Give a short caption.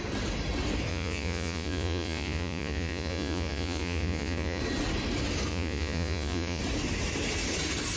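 Freight train cars loaded with containers rolling past close by: a steady rumble of steel wheels with a clickety-clack over the rail joints.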